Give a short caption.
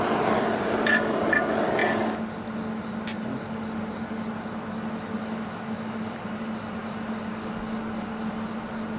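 Food sizzling while it cooks, with light clicks and taps of utensils, over a steady low hum.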